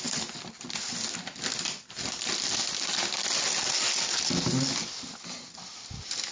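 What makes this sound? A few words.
tissue paper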